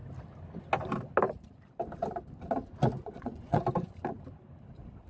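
Spear line being hauled in hand over hand over the side of a wooden boat: a run of irregular knocks and rubbing sounds, several of them loud.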